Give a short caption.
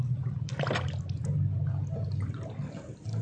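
Water splashing and dripping, with a few short splashes, over a steady low hum.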